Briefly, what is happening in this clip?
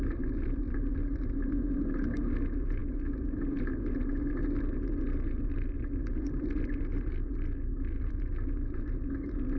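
Steady rumble of wheels rolling fast over a gravel road, with faint scattered ticks of grit.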